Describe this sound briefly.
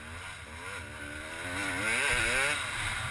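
Yamaha YZ250 two-stroke motocross bike engine, heard from the rider's helmet, revving hard with its pitch rising and falling over and over as the throttle opens and closes and the gears change.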